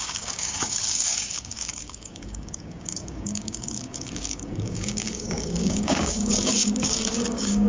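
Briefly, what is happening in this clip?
Cardboard packaging being handled.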